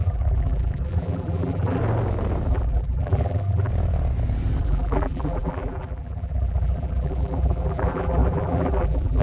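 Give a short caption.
Harley-Davidson V-twin motorcycle engine running at low speed through slow, tight cone turns, its pitch wavering up and down with the throttle.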